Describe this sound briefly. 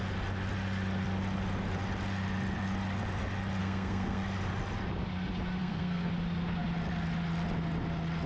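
Farm tractor engine running steadily at road speed, heard from the tractor, with some wind on the microphone.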